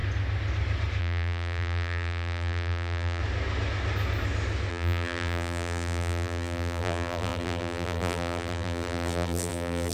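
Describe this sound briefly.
Amtrak GE P42DC Genesis diesel locomotive passing close.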